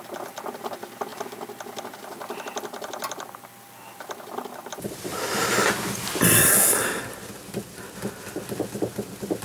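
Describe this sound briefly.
Light, irregular clicking and tapping of metal engine parts being handled while heated bearings are fitted onto a crankshaft.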